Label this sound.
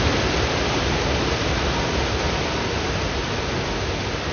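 weir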